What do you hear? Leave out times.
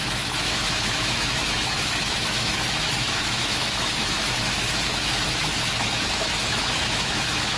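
Hot oil sizzling and bubbling steadily in a wok as coated pieces of lobster and crab deep-fry.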